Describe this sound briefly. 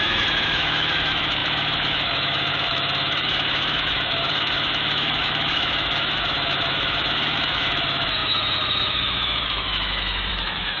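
A 1975 Honda GL1000 Gold Wing's flat-four engine runs steadily on one of its first runs after sitting dead, newly fitted with fresh timing belts.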